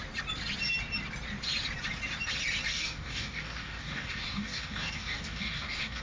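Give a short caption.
Manure spreader running, its mechanism giving irregular high-pitched squeaks and clicks over a low steady rumble.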